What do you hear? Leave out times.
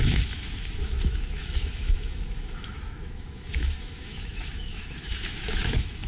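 A hiker's footsteps.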